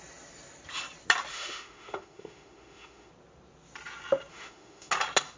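Metal bench scraper scraping and knocking on a stone countertop as rolled biscuit dough is scraped up: a few short scrapes and clacks, the loudest about one and a half seconds in and again about five seconds in.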